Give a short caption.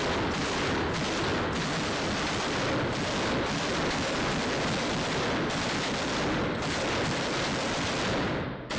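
Rifle and pistol fire from several shooters on an indoor range.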